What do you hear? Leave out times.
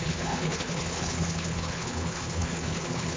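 Breadcrumb-coated paneer nuggets deep-frying in hot oil.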